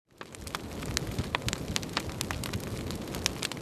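Wood fire burning, with frequent sharp crackles and pops over a steady rushing noise, starting a moment in.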